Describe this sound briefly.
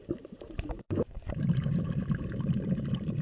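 Underwater bubbling and gurgling from scuba exhaust bubbles, low and muffled.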